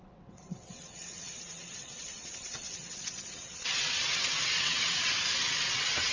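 Slices of raw pork belly sizzling in a hot frying pan as they are laid in. The hiss starts about half a second in and turns fuller a little past halfway, then holds steady.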